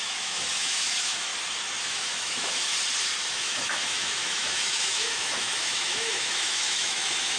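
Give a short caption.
Steam locomotive hissing steam.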